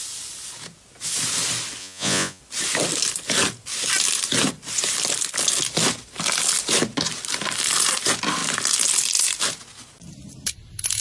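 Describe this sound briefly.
Hands squeezing and kneading air-filled slime, giving dense crackling and popping of trapped air.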